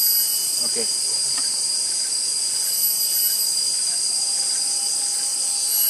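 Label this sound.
insects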